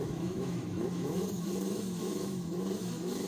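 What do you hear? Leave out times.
Car engine running steadily at raised revs, its pitch wavering slightly.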